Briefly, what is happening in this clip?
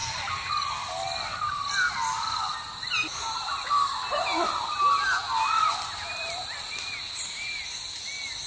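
Wild birds calling.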